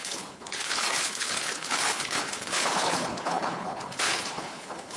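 Plastic zip-top bag crinkling and rustling as raw turkey breast meat is put into it and the bag is handled, with a few sharper crackles and clicks.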